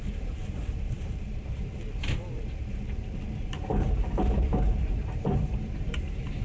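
Steady low rumble of a moving train heard from inside the carriage. A single knock a little past one and a half seconds in and a quick run of four sharp knocks about halfway through, typical of wheels striking rail joints.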